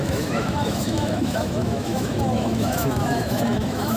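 Voices talking and calling, with a few sharp thuds of footballs being kicked, the loudest near the end.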